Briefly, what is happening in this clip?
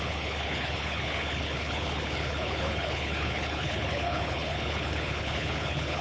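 Steady engine and pump noise from fire engines at work, with voices in the background.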